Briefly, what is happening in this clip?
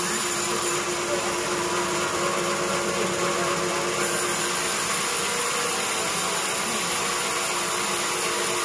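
Sawmill band saw running steadily while it saws a hard teak beam fed on its carriage.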